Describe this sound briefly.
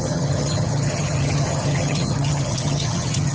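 A motor running steadily out of sight, a low even hum.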